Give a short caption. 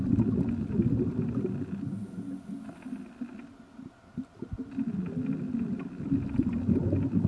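Scuba breathing through a regulator heard underwater.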